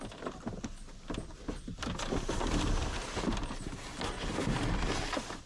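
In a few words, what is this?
knocks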